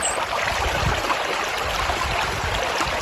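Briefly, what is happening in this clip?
Small brook flowing: a steady rush and trickle of running water.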